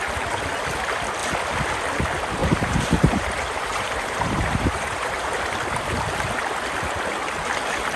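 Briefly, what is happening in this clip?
Shallow river rushing steadily over stones.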